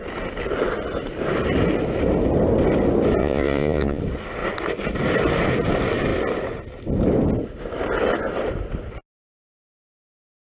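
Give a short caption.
Skis scraping over packed snow on a descent.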